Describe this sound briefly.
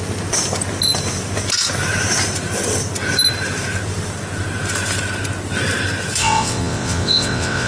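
Scattered light clicks and scrapes of a spatula spreading metal repair putty over a patched joint on a finned pipe.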